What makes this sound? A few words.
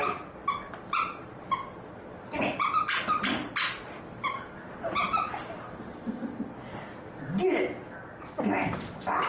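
dog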